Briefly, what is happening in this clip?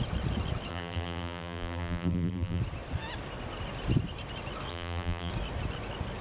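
Steady low rumble with scattered distant bird calls.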